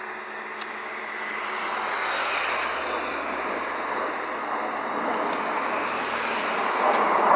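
Jet noise from a formation of CT-114 Tutor jet trainers overhead: a steady rush that swells gradually and is loudest near the end.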